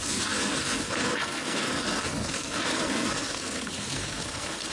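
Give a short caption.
Rustling and shuffling in straw bedding with a few sharp knocks and scrapes as people and animals shift about.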